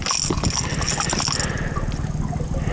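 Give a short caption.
A hooked queenfish being reeled in to the boat on a spinning rod and popper.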